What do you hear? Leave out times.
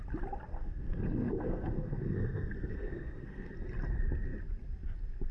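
Underwater water noise: sloshing and gurgling with low rumbles against the camera. A long steady high tone runs through most of it.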